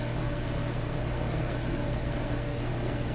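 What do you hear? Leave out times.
Reef aquarium equipment running: a steady low electrical hum with an even hiss, unchanging throughout.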